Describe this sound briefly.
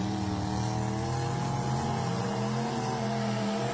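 Several demolition-derby cars' engines revving hard, their pitch rising and falling over and over as the cars spin and ram each other in the dirt.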